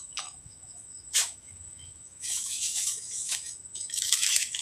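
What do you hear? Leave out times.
Black plastic seedling polybag crinkling and soil crunching as hands pack earth into the bag.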